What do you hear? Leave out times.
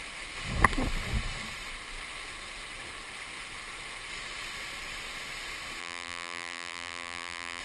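Steady rush of a canyon waterfall and torrent.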